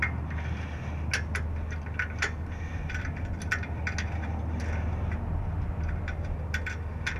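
Scattered sharp metallic clicks and small taps of a steel bolt being fitted by hand against a sway-bar bracket, as it is worked to start in its thread, over a steady low hum.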